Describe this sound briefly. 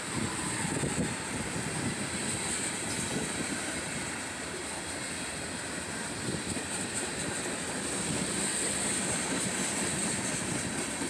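Norfolk Southern freight train's tank cars, covered hoppers and boxcars rolling past: a steady rumble and clatter of steel wheels on the rails, with a steady high-pitched tone running over it.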